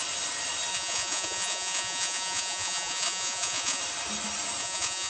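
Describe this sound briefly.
Band sawmill blade running steadily through a coconut-wood log with a continuous rasping saw noise over the machine's drive.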